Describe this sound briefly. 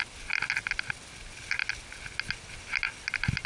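Horse walking along a leaf-covered trail.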